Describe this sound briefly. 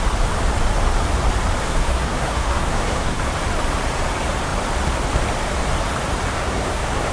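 Steady loud wind noise on an outdoor nest-camera microphone: an even hiss with low, unsteady buffeting underneath.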